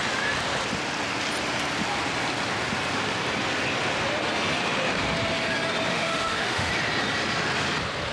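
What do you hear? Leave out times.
Steady outdoor street noise, a continuous hiss with a car driving past on the wet road.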